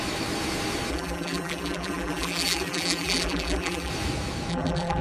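Jet airliner's engines running steadily, a rushing noise with a high whine over it, the low rumble growing near the end.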